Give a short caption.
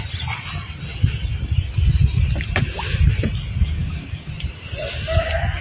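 Outdoor ambience from a hand-held phone: low, uneven rumbling of wind on the microphone with handling knocks and a few clicks.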